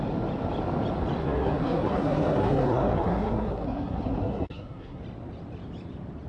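Road traffic on a seafront avenue: the noise of a passing car swells and fades over a few seconds. After a sudden drop it gives way to quieter open-air ambience with faint bird chirps.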